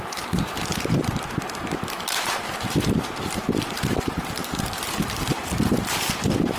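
Plastic courier mailer bag being torn open and crumpled by hand: irregular crinkling and rustling with low handling bumps, and a sharper rip-like crackle about two seconds in and again about six seconds in.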